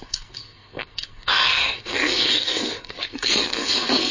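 Close-miked chewing of tender, falling-off-the-bone braised pork rib meat: a few small mouth clicks, then steadier chewing from about one and a half seconds in.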